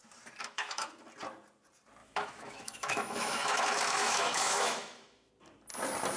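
Steel skid plate knocking and clanking as it is hooked into place, then a cordless impact gun running in two bursts, a long one of about three seconds and a short one near the end, as it drives the skid plate's mounting bolts.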